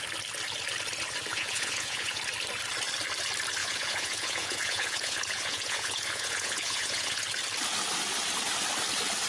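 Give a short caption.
Water pouring from clay-pot spouts in a mud wall and splashing into a pool, a steady rushing and splashing.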